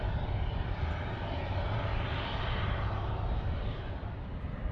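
Steady jet engine rumble of a three-engined McDonnell Douglas MD-11 freighter rolling out on the runway just after touchdown, easing off slightly near the end.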